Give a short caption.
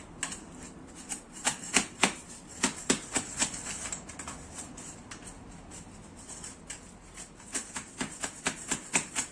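Metal wire mesh being worked by hand into a basket liner.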